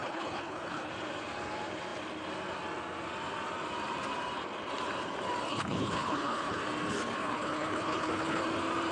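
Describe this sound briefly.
An emergency vehicle's siren wailing.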